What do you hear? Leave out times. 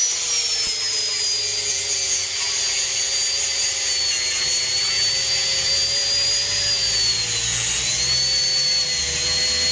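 Electric angle grinder with a cutting disc running without a break as it cuts along the edge of a loster block mold. Its high whine drops in pitch each time the disc is pressed into the cut and rises again as the load eases.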